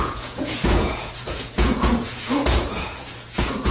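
Boxing gloves punching a hanging heavy bag: a series of heavy thuds, about one a second.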